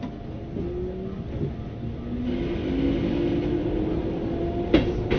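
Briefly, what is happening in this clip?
Running sound inside a Keikyu 2000 series electric train: a steady hum.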